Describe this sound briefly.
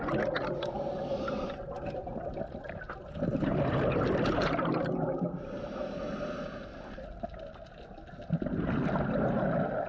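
Scuba diver breathing underwater through a regulator: a hissing inhale.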